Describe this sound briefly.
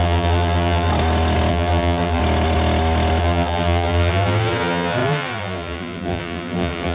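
Ryobi RY3714 37cc two-stroke chainsaw being pull-started on choke.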